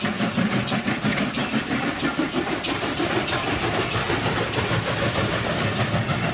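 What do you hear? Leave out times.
Steam locomotive No. 1630, a 2-10-0 Decapod, running past at speed.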